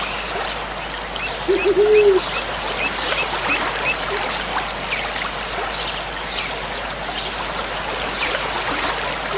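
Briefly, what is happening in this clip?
Steady rush of a waterfall or stream, with small birds chirping now and then.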